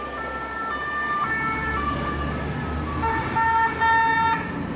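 Two-tone emergency vehicle sirens alternating between two pitches about every half second, with a second siren at different pitches joining about three seconds in, over a low traffic rumble.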